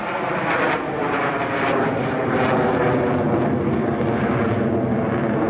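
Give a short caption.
Jet engine noise from Sukhoi fighter jets flying past overhead.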